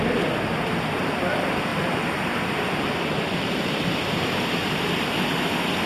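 Shallow creek water running steadily and splashing down small cascades over rock ledges.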